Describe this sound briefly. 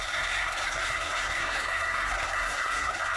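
Qnique 15 longarm quilting machine stitching steadily under computerized automation, a constant machine whir.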